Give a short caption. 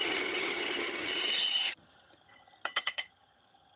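Slitting saw on a milling machine cutting aluminium.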